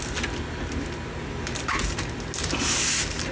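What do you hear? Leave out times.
Handling noise from a plastic-film-covered diamond painting canvas being pressed flat and measured with a tape measure: soft crinkling and a few small clicks.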